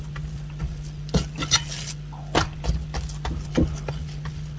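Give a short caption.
Fingers pressing and patting pizza dough into a cast iron skillet: irregular soft taps and thuds against the pan.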